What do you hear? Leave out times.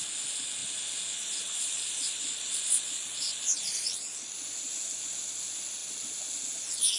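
Jeweler's handheld soldering torch hissing steadily as it heats a sterling silver pendant to flow solder onto its prongs, swelling louder in brief surges a few times.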